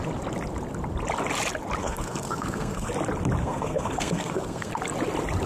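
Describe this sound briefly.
Kayak paddle strokes: the blades dip and splash in calm sea water, giving several uneven swishes over a faint water hiss.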